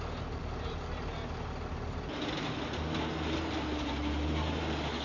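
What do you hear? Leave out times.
Tracked all-terrain vehicle's diesel engine running as the vehicle drives up onto a flatbed trailer.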